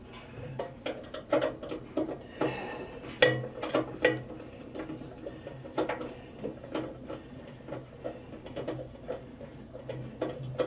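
Ratchet wrench clicking in short back-and-forth strokes, mixed with knocks of the tool against the stove's sheet metal, as an 8mm screw holding the blower motor is worked loose.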